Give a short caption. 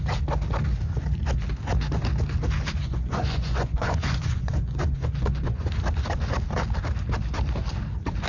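A small knife blade scraping and paring the thick stem of a freshly picked bolete mushroom: many short, quick scraping strokes with brief pauses.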